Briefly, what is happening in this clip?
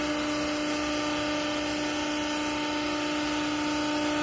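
Hydraulic power unit of a vertical textile baler running with a steady machine hum.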